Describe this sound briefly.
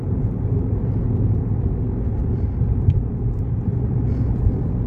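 Steady low rumble of a car driving, engine and tyre noise heard from inside the cabin.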